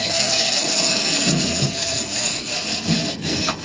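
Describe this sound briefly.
Big-game lever-drag fishing reel's drag screaming as a hooked fish pulls line off.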